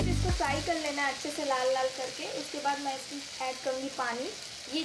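Cubed potatoes frying in mustard oil in a kadhai, a steady sizzle.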